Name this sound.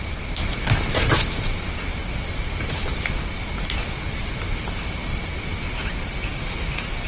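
cricket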